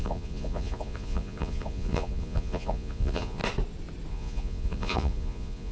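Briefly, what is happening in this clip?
A No. 2 Phillips screwdriver turned by hand, driving screws into the plastic casing of a mannequin's arm: irregular light clicks and scrapes, with a few sharper knocks.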